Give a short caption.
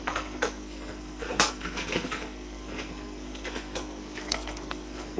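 Computer keyboard being typed on: irregular clusters of key clicks, with pauses between them, over a steady low hum.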